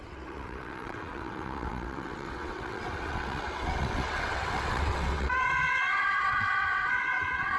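Red Cross emergency response van driving past, its engine and tyre noise rising as it approaches. About five seconds in its two-tone siren starts, stepping back and forth between two pitches.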